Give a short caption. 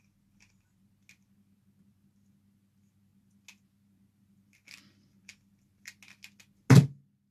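Pyraminx being turned in a speedsolve, with scattered light clicks of its plastic pieces over a faint steady hum.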